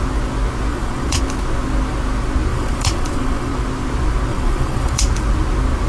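Three short, sharp clicks about two seconds apart over a low steady hum.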